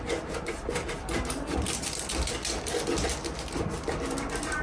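Kitchen knife cutting through the crisp, sesame-topped crust of a layered baked çörek: a faint crackling crunch of many small irregular crackles.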